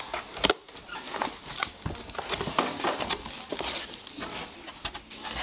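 Cardboard box and its packing being handled by hand: flaps, paper sheets and a molded pulp insert rustling, crackling and scraping, with scattered clicks and a sharp snap a little under half a second in.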